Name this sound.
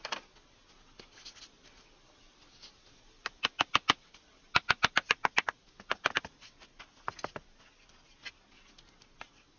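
bamboo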